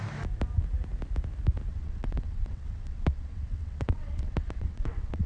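Handling noise on a handheld phone's microphone: a low thumping rumble with scattered sharp clicks and taps, starting about half a second in.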